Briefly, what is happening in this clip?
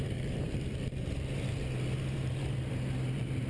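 Small single-engine jump plane's engine droning steadily inside the cabin.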